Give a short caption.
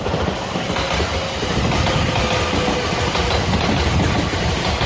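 A JR West 227 series 'Urara' electric train approaching and passing close by, its wheels clacking over rail joints.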